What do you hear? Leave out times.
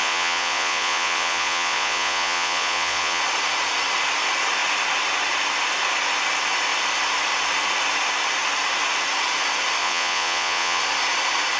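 Heat gun running steadily, blowing hot air onto a polyethylene kayak hull to melt a plastic welding rod into a crack. It makes an even rush of air with a faint steady hum underneath.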